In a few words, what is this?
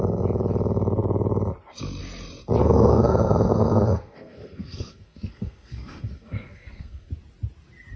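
dog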